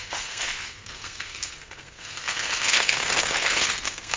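Thin plastic drill packets for a diamond painting crinkling as they are handled, a crackly rustle that eases off about one and a half seconds in and then picks up again.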